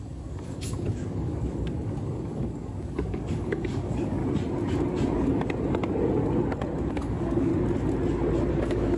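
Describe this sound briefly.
Small ride-on miniature railway train getting under way and running along the track.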